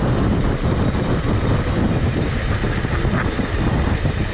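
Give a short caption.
Steady rush of wind buffeting the microphone, mixed with tyre and road noise from a mountain bike being ridden.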